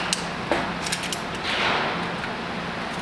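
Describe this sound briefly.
Shotgun slugs being handled and loaded into a UTS-15 12-gauge pump shotgun: scattered sharp clicks and rattles of shells and metal parts. Under them runs a steady low hum.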